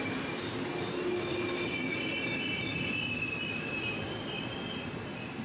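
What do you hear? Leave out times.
Electric locomotive and passenger coaches running past close by.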